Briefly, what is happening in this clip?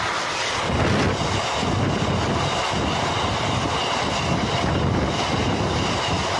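Freight train of open box wagons behind an electric locomotive passing close by: a loud, dense rush of wheels clattering over the rail joints.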